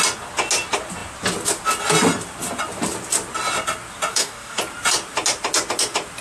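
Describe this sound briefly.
Irregular clicks and knocks from a lawn tractor being handled while its engine is stopped.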